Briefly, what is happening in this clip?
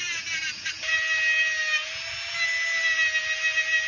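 Handheld rotary tool whining at high speed while its spinning bit is worked against a cordless drill's motor armature and parts to clean them. Its pitch repeatedly dips and recovers under load.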